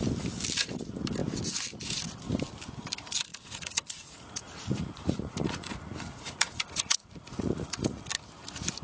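A small flathead screwdriver prying and scraping at a drilled-out red plastic emblem insert against its chrome surround, with many sharp clicks and cracks as the plastic breaks loose.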